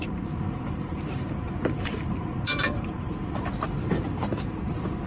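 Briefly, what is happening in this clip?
Metal tongs clicking against a grill pan a few times.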